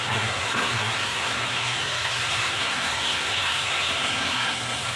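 Garlic, onion and ginger sizzling in hot cooking oil in a metal pan: a steady, even frying hiss.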